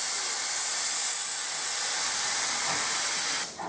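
A steam locomotive hissing loudly and steadily as it lets off steam. The hiss cuts off abruptly near the end.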